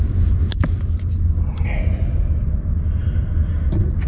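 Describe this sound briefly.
Scrapes and clicks of a cable being handled and pushed behind plastic dashboard trim by hand, over a steady low rumble.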